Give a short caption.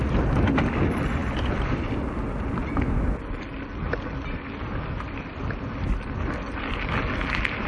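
Riding noise from a mountain bike on dirt singletrack as picked up by an action camera's microphone: wind buffeting the mic and tyres rumbling over the trail, with scattered clicks and rattles from the bike.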